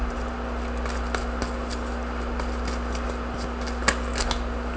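Tarot cards being handled in the hands: a scattered run of faint, irregular clicks and flicks from the deck, a few sharper ones near the end, over a low steady hum.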